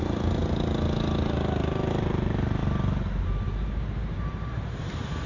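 A motor scooter rides past close by, its engine note dropping and fading away after about three seconds. A low, steady engine rumble runs underneath.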